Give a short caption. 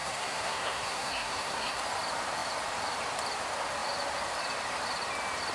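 Outdoor ambience.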